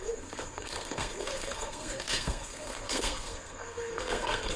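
Trading cards and card packs being handled on a table: scattered light taps and clicks, with a few sharper ones in the second half.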